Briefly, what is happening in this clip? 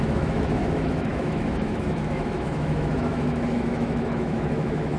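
Scania L94UB bus engine running loudly, heard from inside the saloon as a steady, deep engine note.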